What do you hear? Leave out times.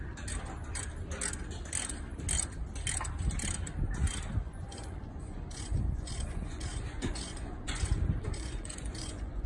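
Hand ratchet wrench clicking as bolts on a hydraulic skid shoe's clamp are turned, many quick clicks in uneven runs.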